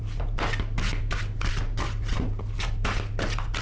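A deck of tarot cards being shuffled by hand: a quick run of short clicks, several a second, over a faint steady low hum.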